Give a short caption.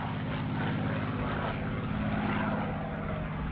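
Supermarine Spitfire's Rolls-Royce Merlin V12 engine and propeller in flight during aerobatics.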